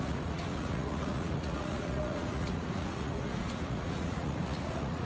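Automatic vertical film laminating machine running with a steady mechanical whirr, a sharp high click repeating about once a second.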